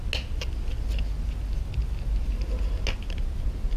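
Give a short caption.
Plastic parts of a Transformers toy figure being handled and clicked into place during transformation: faint scattered clicks.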